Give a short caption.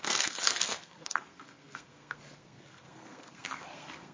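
Foil-lined plastic biscuit packet crinkling as the biscuits are pulled out by hand, in bursts.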